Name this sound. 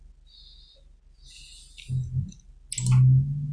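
voice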